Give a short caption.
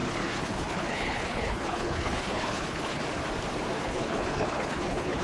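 Steady outdoor wind noise buffeting the microphone, over a low background rumble with a faint steady hum.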